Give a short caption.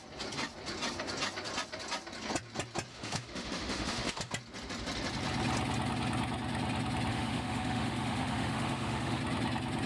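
Small wooden boat's inboard engine being started.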